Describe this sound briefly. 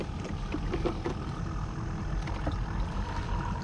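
Steady low rumble of wind and sea at the shoreline.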